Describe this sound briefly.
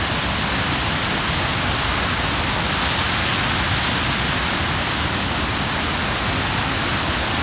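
Water pouring over a weir: a steady, unbroken rushing noise with a deep low rumble beneath.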